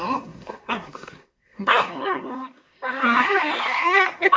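Cane Corso mother and puppy play-fighting: short growls and yips, then from about three seconds in a longer wavering growling cry that ends in a sharp bark.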